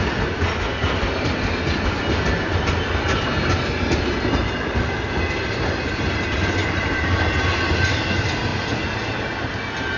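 Double-stack intermodal freight cars rolling past slowly: a steady rumble of steel wheels on rail with scattered clicks as the wheels cross rail joints.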